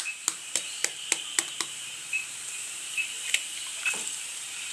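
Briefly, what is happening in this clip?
Onion masala frying in oil in a kadai as eggs are cracked into it: a steady sizzle.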